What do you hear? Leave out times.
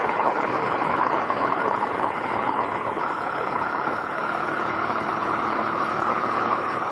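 Honda NT700V motorcycle's V-twin engine running at road speed under a steady rush of wind and road noise.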